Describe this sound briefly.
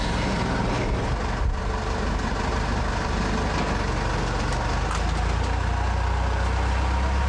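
Engine of a heavy work vehicle running steadily, a low rumble, with a few short knocks.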